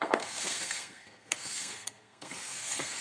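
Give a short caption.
Hands handling a laser printer.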